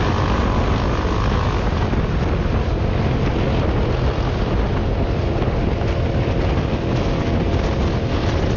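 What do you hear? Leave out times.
Sport quad (ATV) engine running steadily under way.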